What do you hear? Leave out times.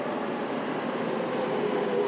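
Tokyo Metro Tozai Line train running into an underground station.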